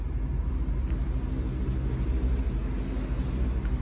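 A vehicle engine running steadily at idle: a low, even rumble.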